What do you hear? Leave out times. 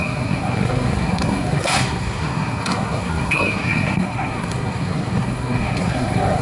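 Outdoor football practice field sound: voices of players and coaches at a distance.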